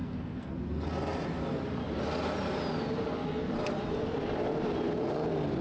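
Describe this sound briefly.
Drift car engines revving hard up and down, over and over, with tyres screeching.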